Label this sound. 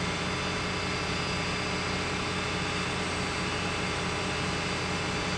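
crane engine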